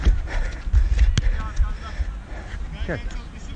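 Footfalls and thumps of a player running on artificial turf, picked up by a body-worn camera's microphone as a low, uneven rumble. There is one sharp knock about one and a half seconds in, and distant shouts from other players.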